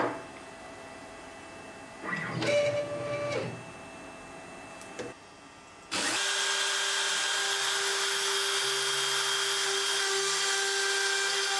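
CNC router stepper motors whine briefly twice, the second time rising and falling in pitch as the axis speeds up and slows. About six seconds in, the Makita trim-router spindle cuts in suddenly and runs steadily with a high hum and hiss as the bit carves into MDF.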